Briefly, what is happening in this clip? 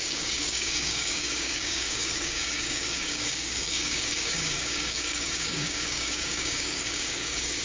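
Kitchen faucet running steadily into a stainless steel sink, the water splashing over raw chicken gizzards being rinsed and trimmed under the stream.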